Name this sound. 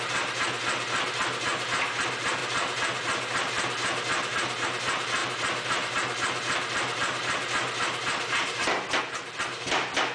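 power hammer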